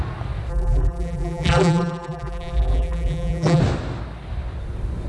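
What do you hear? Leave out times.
Aerial firework shells going off one after another.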